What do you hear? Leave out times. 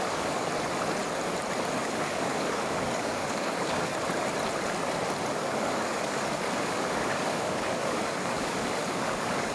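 River water rushing steadily, an even unbroken hiss.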